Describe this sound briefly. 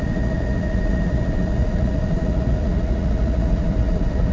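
News helicopter's rotor and engine running steadily, heard from on board: a continuous low rumble with several steady high-pitched whine tones over it.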